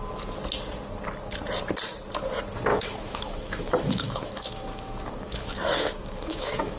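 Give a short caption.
Close-miked eating of braised pork: biting and chewing with wet mouth sounds and many irregular sharp clicks.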